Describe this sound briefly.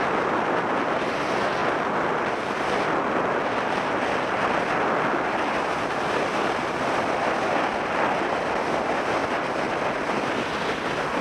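Wind rushing over the microphone of a moving scooter.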